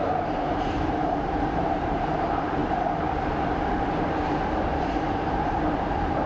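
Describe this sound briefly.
Interior of a Soviet-built Budapest M2 metro car running at speed through the tunnel.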